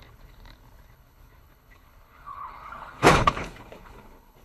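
Car crash: a sudden loud impact about three seconds in, followed by a brief clatter of further strikes, over faint dashcam road noise.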